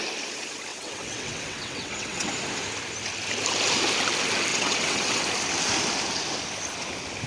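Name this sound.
waves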